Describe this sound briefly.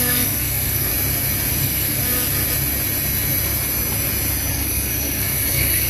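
Dremel rotary tool on a flexible shaft running with a steady high whine, its bit engraving a metal knife ferrule. A steadier humming tone sounds over two stretches.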